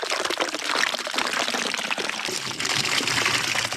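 Strawberries tumbling into a stone basin of water and being sloshed about, a loud, continuous splashing made of many small splashes that starts abruptly.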